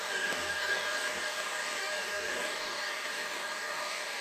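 Milwaukee heat gun coming on and running steadily: a fan whir with a constant whine, blowing hot air to shrink and melt plastic wrap on a plastic skeleton.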